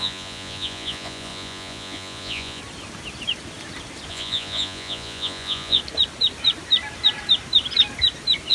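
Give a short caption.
Ducklings peeping.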